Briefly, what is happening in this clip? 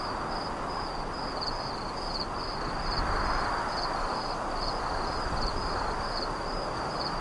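Crickets chirping faintly at night.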